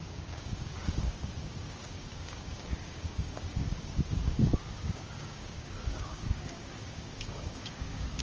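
Hoofsteps of a miniature pony walking on a dirt and wood-chip paddock, with the footsteps of the people leading it: soft, irregular thuds, heaviest about four to five seconds in.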